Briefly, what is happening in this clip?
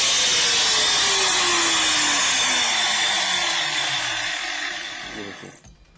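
Angle grinder with a concrete-cutting blade running at full speed with a loud grinding noise as it cuts a piece of tile.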